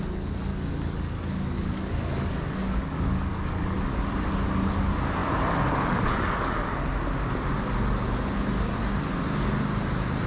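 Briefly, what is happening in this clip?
Street traffic: a vehicle engine running close by.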